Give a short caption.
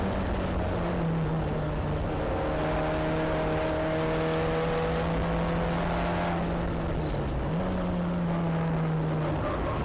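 Onboard sound of a Volkswagen GLI race car's turbocharged four-cylinder engine working hard through corners, loud inside the cabin.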